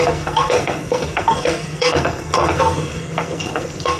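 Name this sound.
spatula stirring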